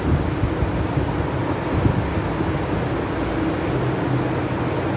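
Steady low rumbling hum of background noise, with a few soft low thumps.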